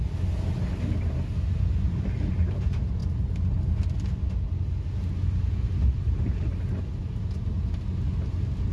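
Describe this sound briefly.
Steady low rumble inside a moving car's cabin, from the engine and the tyres on a wet, flooded road, with heavy rain beating on the car.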